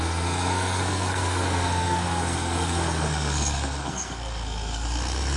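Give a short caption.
Caterpillar D6R XL bulldozer's diesel engine working under load, its pitch rising and falling several times as it revs up and eases off. A high whine rises and falls with the engine.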